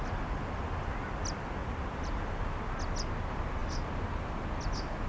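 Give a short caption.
Steady low rumble of city ambience, with a dozen or more short high-pitched bird chirps scattered irregularly over it.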